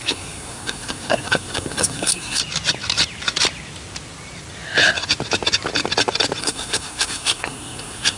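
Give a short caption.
A curved steel blade shaving a thin strip of green bamboo: faint, quick scraping strokes that come in three runs with short pauses between.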